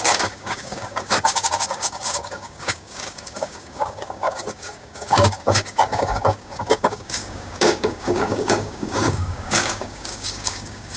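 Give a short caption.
Hands handling a small metal tin and other small items on a tabletop: scattered light clicks, taps and rubbing.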